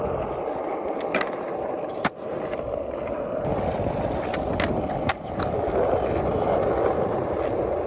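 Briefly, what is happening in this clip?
Skateboards rolling on smooth concrete, with grinds and slides along a concrete ledge and a metal flat rail. Sharp clacks of tails popping and boards landing come at irregular intervals.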